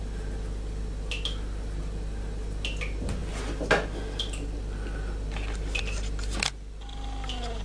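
A few short, light scratches of a hard 2H graphite pencil on smooth drawing paper, spaced a second or so apart, over a steady low hum that drops away suddenly about six and a half seconds in.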